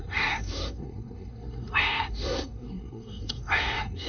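Three short breathy mouth sounds, each about half a second long and spaced roughly a second and a half apart, from a man eating snails picked off bamboo skewers.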